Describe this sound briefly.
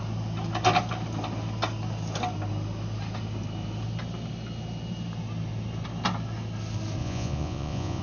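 Diesel engines of a tractor and a JCB backhoe loader running steadily at a low hum, with a few sharp knocks from the backhoe working.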